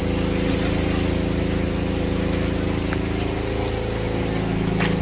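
A steady low drone made of several held tones, starting suddenly and running on evenly, with a couple of faint ticks.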